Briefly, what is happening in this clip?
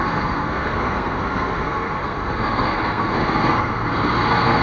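Motor vehicle on the move.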